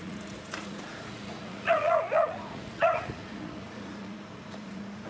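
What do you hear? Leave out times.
A dog barking.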